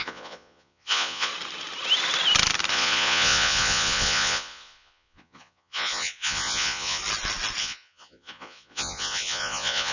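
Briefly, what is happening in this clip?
Cordless impact wrench running in bursts on a coilover shock's spring compressor and top nut.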